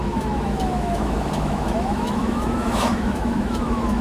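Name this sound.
ambulance siren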